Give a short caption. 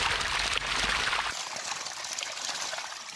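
Water splashing as a seine net is hauled through a shallow fish pond.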